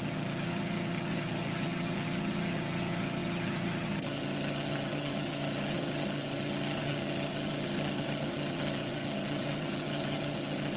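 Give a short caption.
Engine of a large water pump running steadily. Its pitch and tone jump abruptly several times.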